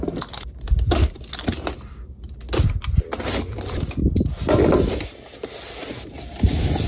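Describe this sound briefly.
Styrofoam packing being handled and pulled apart: foam rubbing and scraping.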